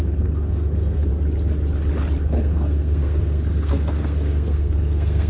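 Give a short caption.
Seawater lapping and sloshing among concrete tetrapods, with small splashes, over a steady low rumble.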